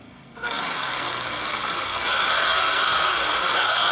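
National EZ6813 24V cordless hammer drill switched on about half a second in and running free with a motor whine, getting louder in steps as the variable-speed trigger is squeezed further.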